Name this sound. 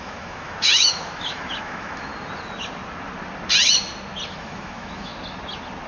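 songbird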